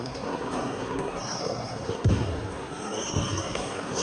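Table tennis play: scattered sharp clicks of the ball on table and bats, with a louder dull thud about two seconds in and a few brief high squeaks.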